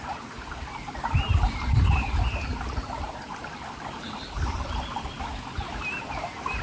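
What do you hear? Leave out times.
Shallow stream trickling and babbling over pebbles, with small chirping calls scattered above the water throughout.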